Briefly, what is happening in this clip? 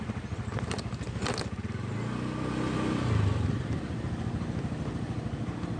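Motorcycle engine running at low speed, its pitch easing off and picking up again.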